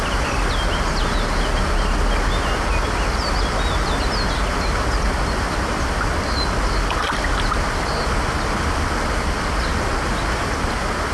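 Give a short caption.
Steady rush of river water around a wading angler's legs, with low wind rumble on the microphone and faint bird chirps.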